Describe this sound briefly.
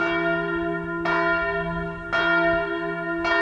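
Bell 1, the largest bell of the parish church of St. Mariä Himmelfahrt in Ebrach, tolling on its own. The strokes come at an even pace, and under them a deep hum keeps sounding.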